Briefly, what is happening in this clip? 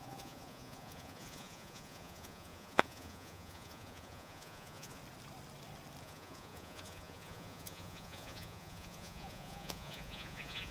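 Wood-ember cooking fire crackling faintly under grilling prawns.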